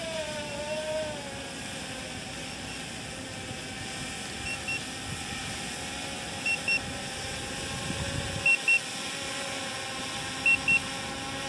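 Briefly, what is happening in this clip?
Cfly Faith 2S quadcopter's propellers buzzing steadily as it descends on automatic low-battery return-to-home.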